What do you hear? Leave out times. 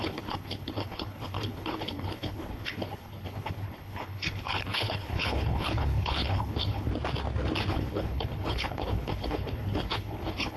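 Close-miked eating.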